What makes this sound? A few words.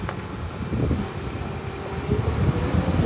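crane engine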